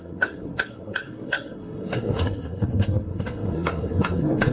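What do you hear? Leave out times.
Farrier's hand hammer forging a steel bar shoe held in tongs on an anvil.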